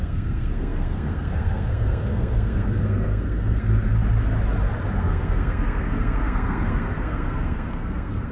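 City street traffic: a motor vehicle drives past, its low engine and tyre rumble swelling about midway and then easing.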